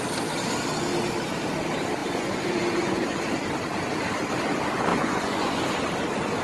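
Steady background noise of road traffic, an even rumble and hiss without distinct events.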